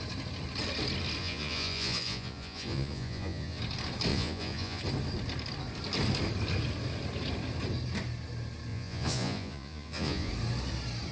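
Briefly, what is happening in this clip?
Autocar ACX garbage truck with a McNeilus ZR automated side-loader body, its natural-gas engine running, with short brake squeals and air-brake hiss as it stops at the carts. Several loud bangs come as the arm slams carts against the hopper to empty them.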